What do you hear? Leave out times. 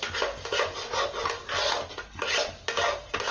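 Metal spatula stirring and scraping thick sweet potato halwa against a steel pan as it is roasted over a low flame.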